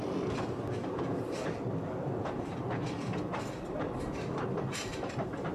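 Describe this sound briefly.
Narrow-gauge train running on its track, with a steady rumble and irregular clicks and knocks from the wheels on the rails.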